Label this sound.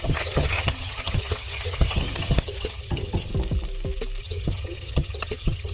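frying food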